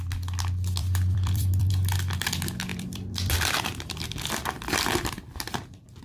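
Foil wrapper of a Panini Mosaic football card pack crinkled and torn open by hand, a dense crackling with the loudest rips near the middle, stopping well before the end.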